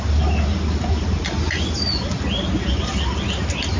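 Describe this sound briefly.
A handheld citrus press squeezing citrus halves gives a few sharp clicks over a low steady hum, with faint chirps of small birds in the background.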